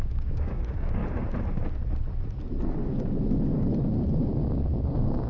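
Volcanic eruption rumbling: a steady low roar that swells twice, about half a second in and again from about two and a half seconds in, with faint crackles scattered through it.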